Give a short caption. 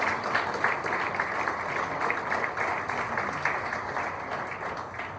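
Audience applauding.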